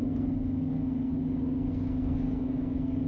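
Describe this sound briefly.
Volvo B7RLE bus's 7-litre six-cylinder diesel and ZF automatic gearbox running under way, heard from inside the passenger saloon as a steady drone.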